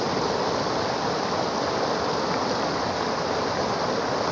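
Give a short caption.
Muddy floodwater rushing over a low weir and churning in the turbulent stretch below it: a loud, steady rushing that never lets up.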